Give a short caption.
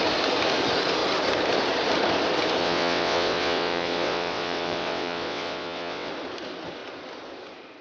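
Three-rail O-scale model train running along the track.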